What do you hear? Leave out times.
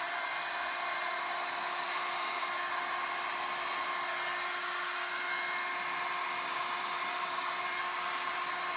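Handheld electric heat gun running steadily.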